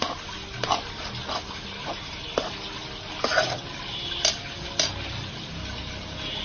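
A long steel spoon stirring thick rice and milk in a metal kadai, scraping through the mixture and clinking sharply against the pan about once a second, at irregular intervals. The rice is cooking down as the milk is absorbed.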